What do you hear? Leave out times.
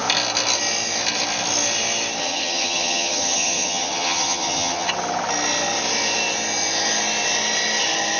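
A 6-inch electric bench grinder runs with a steady motor hum while a rusty drawknife blade is pressed against the spinning wheel, giving a rough hissing, scraping grind as the rust is taken off.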